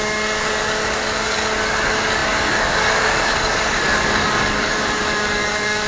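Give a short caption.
Model aircraft's motor and propeller running steadily at a constant pitch, heard from a camera mounted on the aircraft.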